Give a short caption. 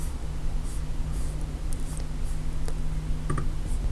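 A few faint computer mouse clicks, some in quick pairs, over a low steady hum.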